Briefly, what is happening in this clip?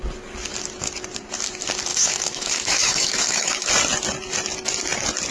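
Trading-card pack wrapper being torn open and crumpled by hand.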